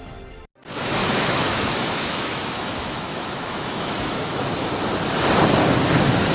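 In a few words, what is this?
rushing noise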